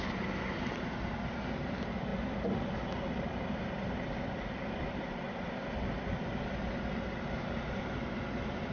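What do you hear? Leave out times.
Scania DC13 diesel engine of a dump truck idling steadily, a low even rumble with a hum.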